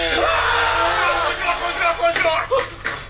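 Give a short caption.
Voices screaming and wailing in long, gliding cries rather than words.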